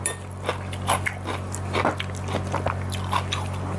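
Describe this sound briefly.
Close-miked eating: chewing and crunchy bites of food, with a fork and spoon clinking and scraping against a plate, as many short irregular clicks.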